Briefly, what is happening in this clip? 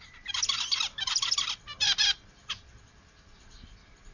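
Male zebra finch singing in short bouts of rapid, high, chattering notes.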